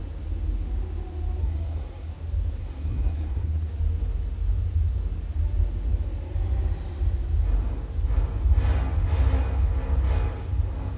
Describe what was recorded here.
The palace of students [Room 27], Dnipro, Ukraine